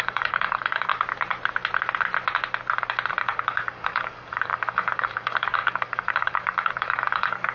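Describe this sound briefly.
Fast typing on a lubed TX66 custom mechanical keyboard: a dense, continuous stream of key clicks.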